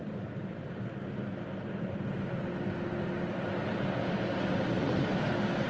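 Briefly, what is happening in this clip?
Volvo FH16 700 truck's 16-litre inline-six diesel engine running under load, with tyre noise on a gravel road.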